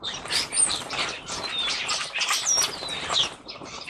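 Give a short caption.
A flock of European starlings calling together: a dense, unbroken chatter of whistles, clicks and chirps, with wings flapping as birds come and go.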